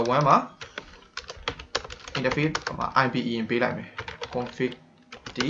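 Computer keyboard typing: runs of short, sharp key clicks starting about a second in, with speech over parts of it.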